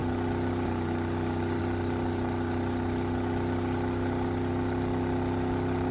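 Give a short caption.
Motorboat engine running steadily at cruising speed, a constant hum.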